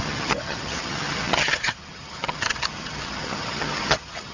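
Areca palm trunk being split open with a blade, giving a scattering of sharp knocks and cracks, the loudest near the end, over a steady background hiss.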